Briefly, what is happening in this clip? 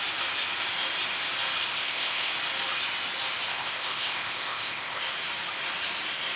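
Märklin model trains running on the layout.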